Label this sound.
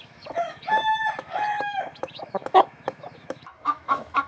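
chicken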